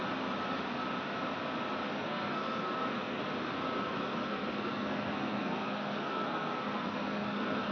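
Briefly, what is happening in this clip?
Steady machinery noise of a running industrial steam boiler plant: an even roar with a faint high whine and a low hum.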